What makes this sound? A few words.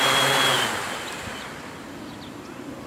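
hexacopter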